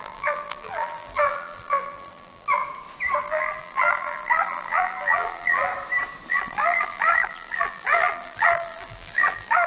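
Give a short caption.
Deer hounds baying.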